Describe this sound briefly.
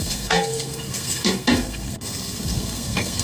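A long metal ladle stirs thick chicken biryani masala in a large aluminium pot, scraping and knocking against the pot's sides several times. The masala sizzles on the heat underneath.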